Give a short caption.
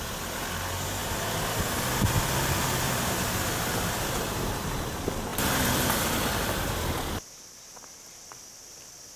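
A car driving, its engine and road noise heard as a steady rumble through a camcorder's built-in microphone.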